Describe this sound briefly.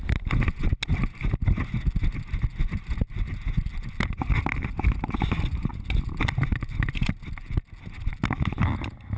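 Running footsteps over dry grass and ground, with the body-worn camera jostling and rubbing as it bounces: an irregular, steady clatter of footfalls and handling noise.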